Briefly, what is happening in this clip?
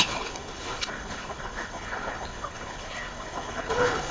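Metal kebab skewers clinking against the steel charcoal grill as they are laid over the coals.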